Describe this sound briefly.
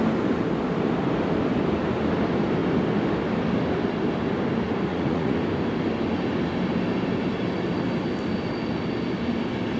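Passenger train pulling out of a station, hauled by a DB class 120 electric locomotive with a dead class 101 locomotive in tow, its locomotives and coaches rolling past with a steady loud rumble of wheels and running gear.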